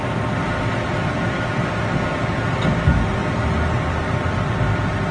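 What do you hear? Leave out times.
Mori Seiki NH4000 DCG horizontal machining center running under power, a steady hum made up of several tones.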